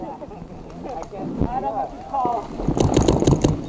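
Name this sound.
paintball gun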